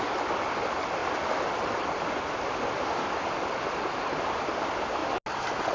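Floodwater rushing in a swollen stream: a steady hiss of running water, with a brief break near the end.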